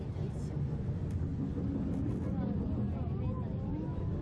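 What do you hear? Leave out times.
Steady low rumble of a ropeway (aerial tramway) cabin running down its cable.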